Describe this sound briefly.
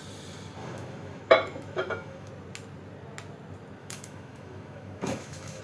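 Whole spices heating in a hot pan: scattered sharp pops and ticks over a low steady hum.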